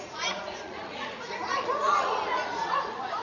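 Indistinct chatter of several voices echoing in a large indoor hall, with one voice rising and falling more loudly about one and a half seconds in.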